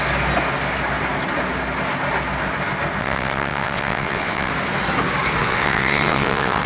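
Heavy rain falling on a vehicle's roof and windscreen, heard from inside the cabin, over the low steady hum of the vehicle's engine.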